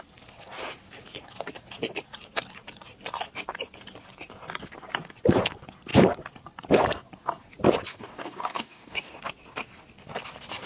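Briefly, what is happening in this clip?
Close-miked eating.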